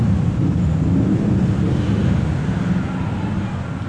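Steady low rumbling background noise, easing slightly near the end.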